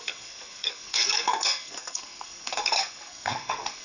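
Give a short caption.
Glazed, kiln-fired ceramic bowls clinking and knocking against each other as they are lifted out of an electric kiln and stacked.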